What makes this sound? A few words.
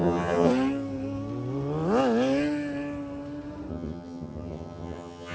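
motorcycle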